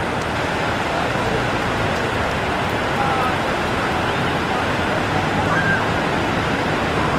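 Ocean surf washing onto a beach, a steady rush of breaking waves with no single wave standing out.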